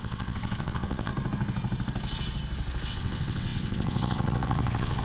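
Boeing CH-47 Chinook tandem-rotor transport helicopter flying past, its fast, even rotor chop growing steadily louder as it comes nearly overhead.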